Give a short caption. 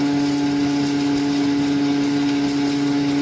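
Soybean grinding mill running steadily while it grinds soybeans fed from its hopper: a loud, even motor hum with one strong tone and a hiss over it.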